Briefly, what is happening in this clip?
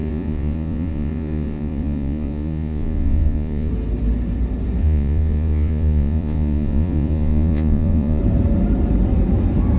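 Airbus A320neo's Pratt & Whitney PW1100G geared turbofan engines spooling up to takeoff thrust, heard from the cabin over the wing.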